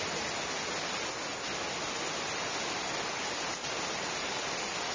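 Steady rain falling on the water of an above-ground swimming pool, an even hiss without breaks.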